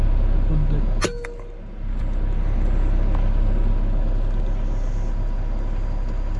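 A single air rifle shot about a second in: one sharp crack with a brief ring after it, over steady background noise.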